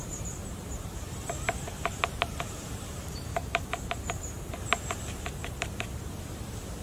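Wooden spoon tapping against a wooden board as it digs a well into a mound of flour: short runs of quick, sharp taps starting about one and a half seconds in. Faint high chirping in the background.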